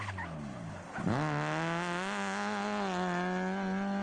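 Citroën Saxo rally car's engine, its revs falling as it slows for the bend. About a second in they jump up sharply and hold high as it accelerates hard away.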